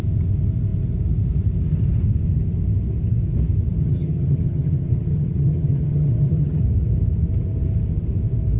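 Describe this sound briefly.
Airliner cabin noise during the takeoff roll, liftoff and initial climb: the jet engines at takeoff power heard as a loud, steady low rumble.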